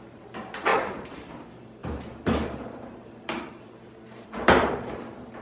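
A new sheet-steel quarter panel for a 1971 Plymouth Cuda being smacked and pushed into position on the body during a test fit. About five sheet-metal thumps with a brief ring, the loudest near the end.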